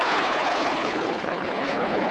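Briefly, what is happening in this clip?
Jet noise of an F-4 Phantom's twin J79 turbojets, loud and steady, as it climbs away after takeoff.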